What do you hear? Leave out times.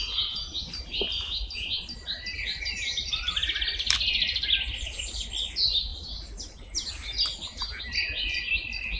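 Birds chirping and singing, with quick trilling phrases that come and go; faint.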